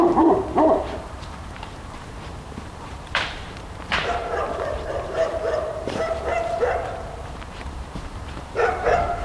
Court-St.-Étienne, Belgique - Dogs barking
Parking the car, walking a small path and atrocious dogs barking.